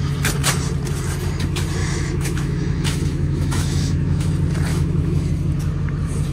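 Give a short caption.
Steady low hum of an idling engine, with scattered short scuffs and clicks of footsteps as the camera is walked along.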